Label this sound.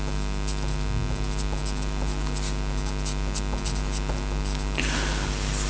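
electrical hum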